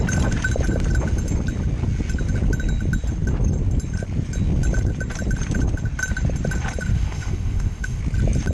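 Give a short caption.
Mountain bike ridden fast down a rocky dirt trail: a continuous rumble of wind and tyres, with constant knocking and rattling of the bike over rocks and ruts. A steady high ringing tone runs throughout.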